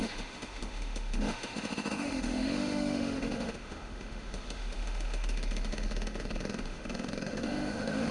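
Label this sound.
dirt bike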